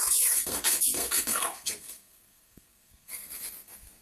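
Vocal beatboxing: rapid mouth-made drum hits with hissing hi-hat sounds, which stop about two seconds in. A little over a second later comes a short breathy exhale.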